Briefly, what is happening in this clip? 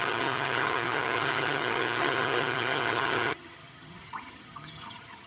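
Vertical slow masticating juicer running, a steady motor hum with grinding as it presses lemon and ginger.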